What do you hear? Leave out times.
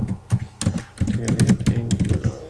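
Typing on a computer keyboard.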